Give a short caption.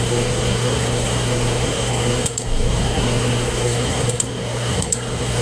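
Steady hum and hiss of a computer recording setup, with a few short mouse clicks spread across it.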